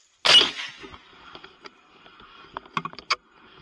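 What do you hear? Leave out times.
Four rifle shots from a 300 Blackout.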